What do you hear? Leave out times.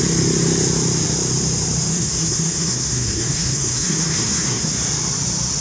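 Steady outdoor background: an even high-pitched hiss over a low steady hum.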